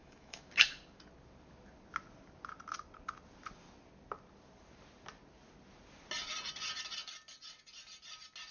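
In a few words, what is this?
whisk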